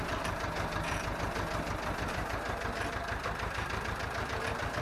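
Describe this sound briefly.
Ursus C-330M tractor's two-cylinder diesel engine running steadily with an even low throb.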